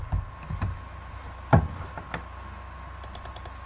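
Soft knocks, the loudest about one and a half seconds in, then a quick run of faint computer-mouse clicks near the end, over a low hum and a faint steady tone.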